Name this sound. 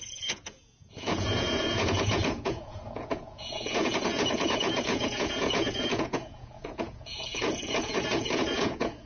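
CD-ROM drive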